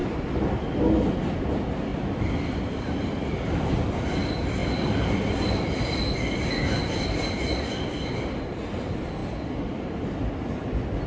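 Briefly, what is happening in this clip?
A New York City subway R local train car running through the tunnel, heard from inside the car: a steady rumble of wheels on rails.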